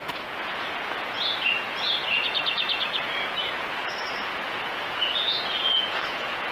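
A songbird singing two short phrases of chirps, the first with a fast trill of repeated high notes, over the steady hiss of a trail camera's microphone. A single click near the end.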